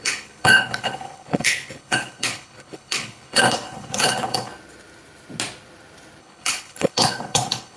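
A bar of chocolate snapped into squares by hand: a string of about fifteen sharp snaps at an irregular pace, some with a short clink as pieces drop into a glass bowl.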